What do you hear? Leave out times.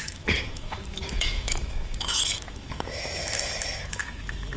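A crisp panipuri shell cracked open with the fingers, crackling.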